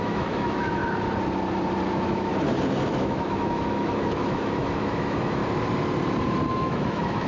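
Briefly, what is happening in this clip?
Race kart engine running at speed around a track, heard onboard over a constant rush of noise.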